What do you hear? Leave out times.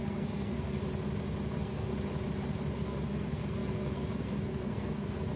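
Caterpillar C13 ACERT inline-six diesel engine of a NABI 40-foot transit bus running steadily at an unchanging pitch, heard from the rear seats inside the bus, close to the rear-mounted engine.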